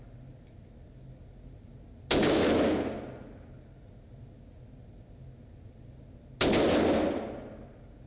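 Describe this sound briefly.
Century Arms WASR-10 AK-pattern rifle firing single 7.62×39mm shots.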